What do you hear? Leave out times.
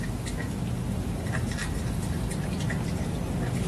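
Miniature schnauzer puppy gnawing and chewing a raw chicken drumstick: faint wet mouth sounds and scattered small clicks of teeth on the meat and bone.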